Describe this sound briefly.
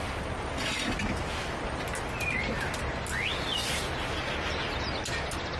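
Steady outdoor background hiss with scattered bird chirps.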